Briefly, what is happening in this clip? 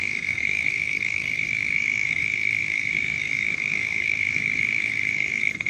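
A chorus of frogs calling, merged into one steady, unbroken high-pitched trill, over a faint low rumble.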